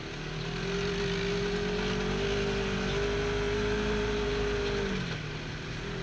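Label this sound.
UTV engine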